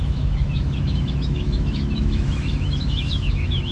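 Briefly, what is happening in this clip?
Songbirds chirping and singing almost continuously over a steady low background rumble.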